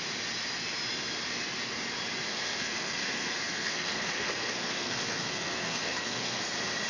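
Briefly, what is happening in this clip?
A Union Pacific freight train's boxcars and empty flatcars rolling past: a loud, steady roar of steel wheels on the rails, with faint high-pitched tones running through it.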